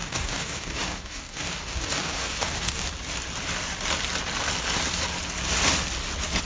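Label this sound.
plastic bag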